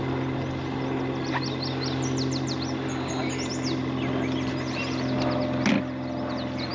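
Birds chirping repeatedly in short, quick calls over a steady low boat-motor hum, with one loud sharp knock about five and a half seconds in.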